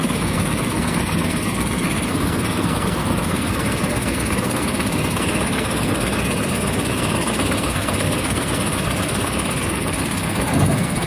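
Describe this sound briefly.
Diesel engine of a heavy-haul truck running steadily as its multi-axle low-loader trailer, carrying a train car, is moved.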